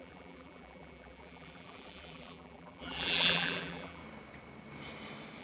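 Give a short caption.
A man's forceful breaths with the effort of barbell curls.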